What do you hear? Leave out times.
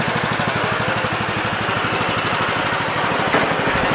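Yard Machines lawn tractor's 20 hp Briggs & Stratton single-cylinder overhead-valve engine running steadily.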